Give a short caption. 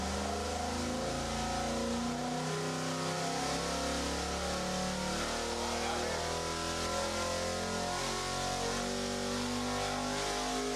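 A 410 cubic inch stroked Mopar Magnum small-block V8 with a single-plane intake and a four-barrel carburetor, running at full throttle on an engine dyno.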